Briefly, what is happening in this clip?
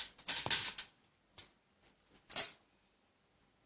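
Kitten batting at a plastic-bag toy hanging on a string.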